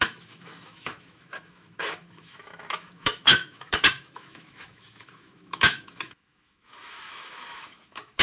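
Metal clicks and knocks, about ten sharp ones, with scraping, as a screwdriver works a stuck internal circuit assembly out of an avionics indicator's metal case; a longer scrape comes near the end.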